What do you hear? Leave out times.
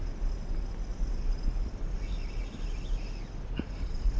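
Fishing reel drag screaming as a hooked bonefish runs and pulls line off the reel.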